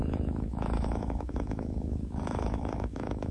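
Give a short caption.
A kitten purring continuously, close to the microphone.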